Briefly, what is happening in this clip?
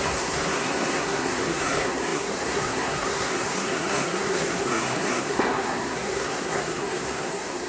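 Rotogravure printing press running.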